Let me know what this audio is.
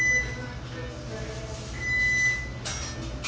Sound effects > Other mechanisms, engines, machines
Commercial Restaurant Oven Alarm
Oven alarm beeping at a Taco Bell restaurant in the kitchen. Hustle and bustle of the general atmosphere can also be heard.